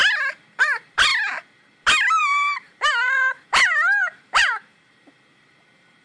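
Young Khmer puppy crying in seven short, high yelps over about five seconds, each one wavering up and down in pitch.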